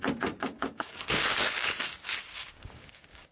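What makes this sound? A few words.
knife chopping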